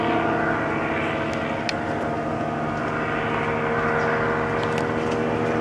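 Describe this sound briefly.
Powered paraglider's engine and propeller running steadily overhead.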